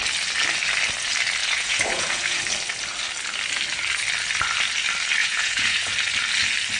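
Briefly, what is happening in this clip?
Onion pieces deep-frying in hot oil in a steel wok: a steady sizzle throughout, with a few light knocks.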